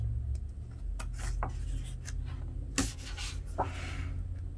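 Pages of a large art book being turned by hand: paper sliding and rustling, with a sharp tap about three seconds in.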